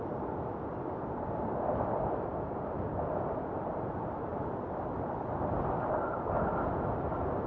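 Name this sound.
wind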